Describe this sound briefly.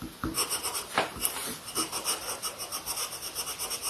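Colored pencil rubbing on sketchbook paper in quick back-and-forth shading strokes, faint and scratchy.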